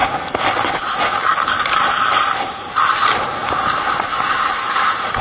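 Skis sliding and scraping over snow, a continuous hiss broken by scattered clicks and knocks.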